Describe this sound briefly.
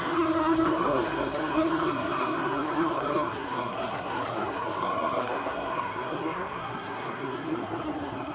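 Sur-Ron X electric dirt bike's motor whining as it rides at speed, over a steady rush of tyre and wind noise.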